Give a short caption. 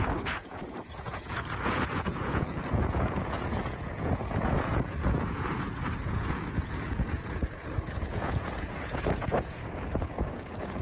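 Wind buffeting the microphone over the hum of bicycle tyres rolling on rough, cracked asphalt, with scattered knocks and rattles from the bike.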